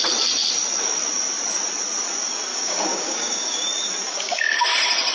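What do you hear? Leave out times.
Tropical forest insects buzzing steadily at a high pitch.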